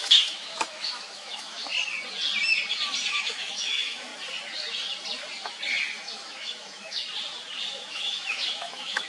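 Birds chirping and calling in the trees: many short, high calls overlapping one another, with a few faint clicks.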